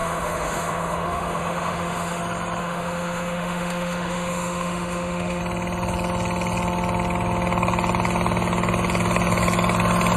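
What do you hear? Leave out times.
Engine and rotor of a small open-frame single-seat helicopter running steadily in low flight.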